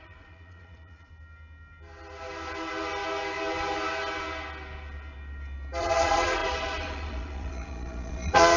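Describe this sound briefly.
A Lake State Railway diesel locomotive's air horn sounding for a grade crossing as the train approaches: four blasts, each louder than the last.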